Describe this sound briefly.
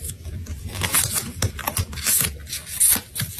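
Close-up rustling and crinkling of tiny paper-and-foil snack packets handled by fingers.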